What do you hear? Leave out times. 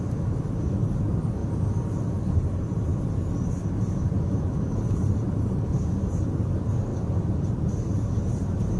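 Steady low road and tyre rumble with engine noise, heard inside a Honda Civic's cabin while cruising.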